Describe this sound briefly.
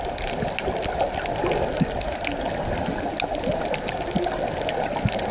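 Underwater ambience heard through an action camera's waterproof housing: a steady, muffled watery rush with many scattered small clicks.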